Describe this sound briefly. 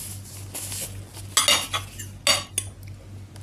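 Cutlery clinking against a plate during a meal.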